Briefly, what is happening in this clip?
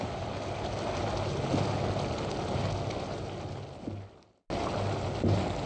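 Cream sauce with chicken pieces sizzling in a nonstick frying pan while a wooden spatula stirs it.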